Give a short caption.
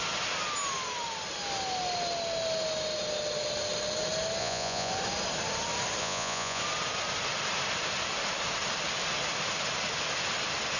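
JetCat P80 model turbojet (Kerostart kerosene-start version) running with a steady high whine.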